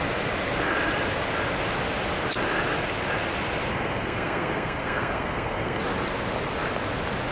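Steady rushing of a river below a dam spillway, with faint chirps here and there and a single sharp click about two and a half seconds in.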